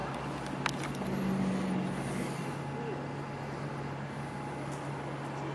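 Steady low engine hum over outdoor background noise, swelling a little between about one and two and a half seconds in, with a single sharp click about a second in.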